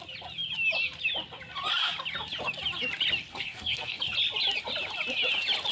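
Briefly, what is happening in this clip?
Flock of native chickens clucking, with a constant busy high chirping from the young birds over it.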